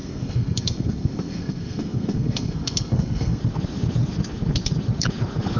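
A few short, sharp clicks from computer use, several in quick pairs, over a low steady rumble of room noise.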